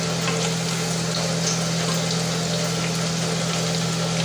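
Soya chunks deep-frying in hot oil in a kadai: a steady sizzle with a few light clicks of the metal skimmer. A steady low hum runs underneath and cuts off suddenly near the end.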